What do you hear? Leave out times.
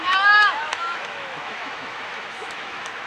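Distant voices shouting short calls across an outdoor soccer field during play, over a steady outdoor background hiss.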